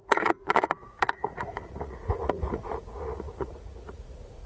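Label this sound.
air rifle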